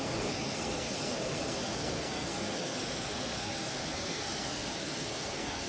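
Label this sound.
balloon burner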